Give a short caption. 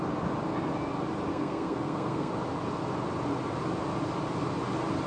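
Metro-station escalator running with a steady mechanical hum and a few faint constant tones.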